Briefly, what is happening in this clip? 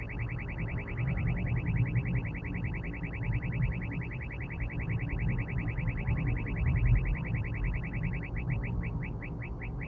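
Uniden R8 radar detector's Ka-band alert.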